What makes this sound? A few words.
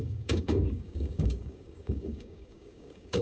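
boat hull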